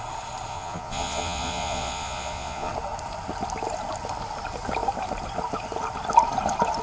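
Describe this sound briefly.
Underwater ambience picked up through an action camera's waterproof housing: a continuous crackling, gurgling hiss of water and bubbles that swells and fades.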